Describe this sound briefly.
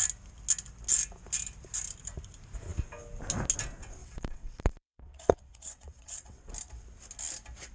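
Socket ratchet clicking in quick runs of strokes as bolts on the van's rear axle hub are turned.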